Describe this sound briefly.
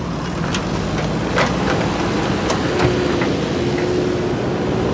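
JCB 3DX backhoe loader's diesel engine running steadily under load as the machine pushes and scrapes soil and stones, with several sharp knocks from the bucket and stones.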